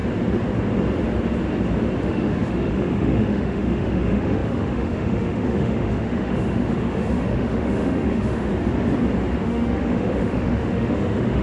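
Interior running noise of a Korail Class 351000 electric multiple unit on the move: a steady, even rumble heard from inside the passenger car, with the windows dark as in a tunnel.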